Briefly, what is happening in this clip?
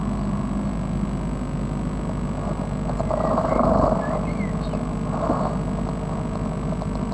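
Nestlings in a nest box shuffling and preening, giving soft rustling and scratching bursts against the nest material.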